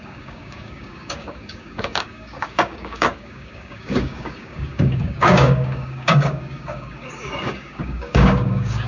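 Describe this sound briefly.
Sheet-metal front casing of a Glow-worm Ultimate 120ff boiler being unfastened and lifted off by hand: scattered clicks and knocks.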